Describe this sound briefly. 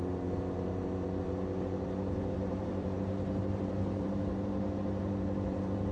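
Benelli 502C's 500 cc parallel-twin engine on its stock exhaust, heard from the rider's seat while cruising at a steady road speed.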